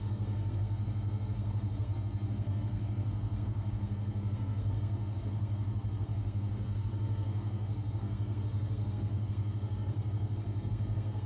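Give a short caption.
Bosch WFCX 2460 front-loading washing machine running with a steady, even low hum that neither pauses nor changes pitch.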